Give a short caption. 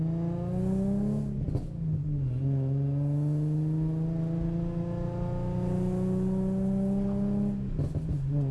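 Infiniti G37's 3.7-litre V6, heard from inside the cabin, pulling through the gears: the engine note climbs, drops back at each shift, and holds fairly steady while cruising. A few times, where the note breaks off on lifting, there are short sharp exhaust crackles.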